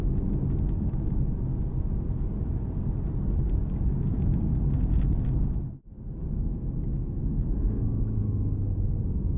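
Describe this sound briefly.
2021 BMW 420d's four-cylinder turbodiesel heard from inside the cabin, driving with a steady drone and road rumble. Its note rises under acceleration and drops with each upshift.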